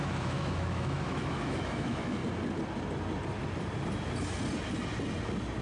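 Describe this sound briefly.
Caltrain bi-level passenger cars rolling past close by as the train pulls out, the wheels running over the rails with clatter and a steady low hum underneath.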